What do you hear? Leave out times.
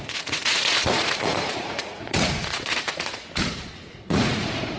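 Aerial fireworks going off overhead.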